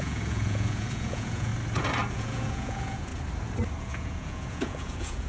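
Street traffic noise with a motor vehicle's engine running close by, and a few sharp knocks, the loudest about one and a half seconds in.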